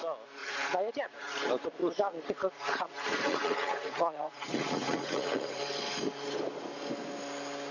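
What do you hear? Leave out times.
PZL M28's twin Pratt & Whitney PT6A turboprops at takeoff power, heard from inside the cockpit.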